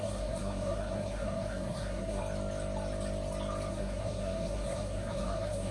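Aquarium filter running: a faint, steady hum with water trickling.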